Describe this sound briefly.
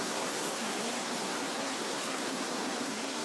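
Steady rush of fast-flowing floodwater, an even noise without breaks.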